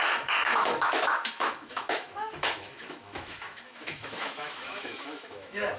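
Audience applauding, the clapping loud at first and thinning out to stop about two and a half seconds in, with voices in the room.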